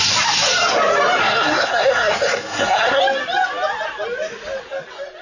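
Live audience laughing after a punchline, the laughter dying away over several seconds and cutting off just before the end.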